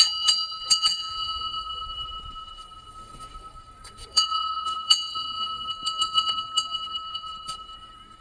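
Hindu temple bell rung by hand in two bouts: a few quick clapper strikes just after the start, then another run of strikes about four seconds in, each bout leaving a ringing tone that fades away slowly.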